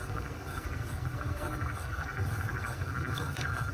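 Low, uneven background rumble with a single sharp click about three and a half seconds in.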